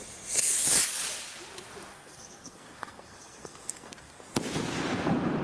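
Firework rocket fired as a salvo: a hissing launch about half a second in, then a sharp bang about four and a half seconds in followed by a long rumble.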